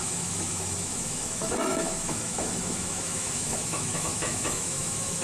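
Oil sizzling steadily as fried nikuti sweets are scooped out of the kadai with a spatula. There is a louder clatter of the spatula against the pan about one and a half seconds in, and a few lighter knocks.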